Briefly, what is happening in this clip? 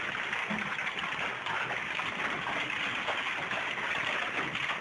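Large hailstones falling hard on a roof and a yard, a dense, continuous clatter of countless small impacts.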